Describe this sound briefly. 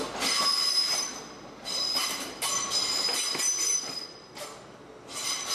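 Train wheels squealing against the rails on curved track, several high shrill tones held together.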